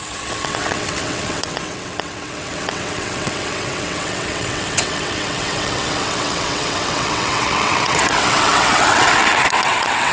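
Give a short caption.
Road traffic: several cars drive past one after another, each one swelling up and fading away.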